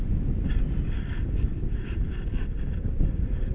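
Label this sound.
wind noise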